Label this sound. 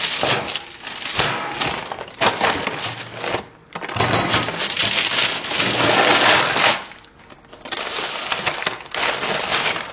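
crinkling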